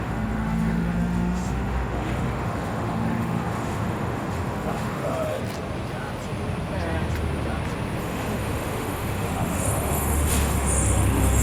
Flatbush - Ditmas Park, Brooklyn, NY, USA - Election Night in Brooklyn
Election Night in Brooklyn.
Zoom H4n
8 November 2016